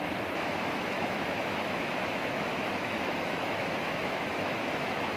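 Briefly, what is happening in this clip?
Steady rush of flowing water.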